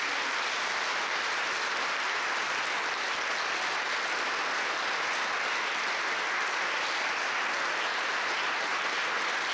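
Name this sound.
audience applause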